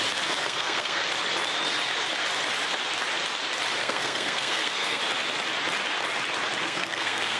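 A church congregation applauding steadily, many hands clapping at once.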